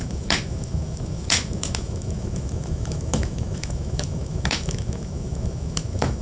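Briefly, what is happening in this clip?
Fireplace fire crackling: irregular sharp pops and snaps over a low steady rumble.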